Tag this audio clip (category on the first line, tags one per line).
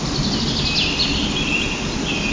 Soundscapes > Nature
Dendrophone
weather-data
alice-holt-forest
phenological-recording
data-to-sound
nature
sound-installation
modified-soundscape
raspberry-pi
field-recording
soundscape
artistic-intervention
natural-soundscape